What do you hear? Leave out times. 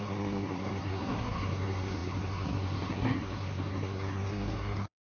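Caterpillar 424B backhoe loader's diesel engine running steadily while the backhoe arm works the fill.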